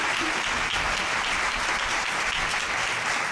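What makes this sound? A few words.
applause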